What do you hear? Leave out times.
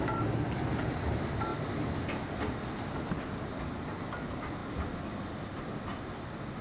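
Class 03 diesel shunter's Gardner eight-cylinder engine working as it pulls a coupled diesel multiple unit away, with occasional wheel clicks, the sound fading as the train draws off.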